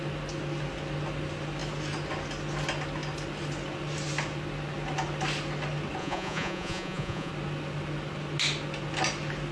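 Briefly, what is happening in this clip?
Light clicks and taps of a small dog being tethered to a grooming arm and handled on a grooming table, over a steady low hum.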